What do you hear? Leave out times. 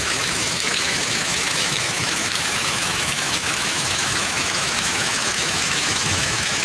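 Steady rain falling on a concrete ledge and garden leaves, an even hiss with no breaks.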